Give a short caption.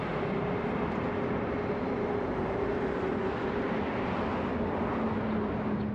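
Jet engines of a Boeing 747-400 on landing approach, loud and steady as the airliner passes low overhead.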